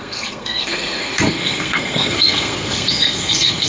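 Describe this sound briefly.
Small birds chirping, a rapid string of short high calls that keeps going.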